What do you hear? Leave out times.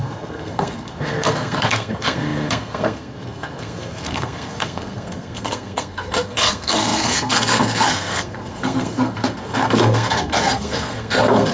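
Fresh talipot palm leaves being slit and pulled apart from the young leaf bud with a curved knife: irregular rustling, tearing and scraping strokes.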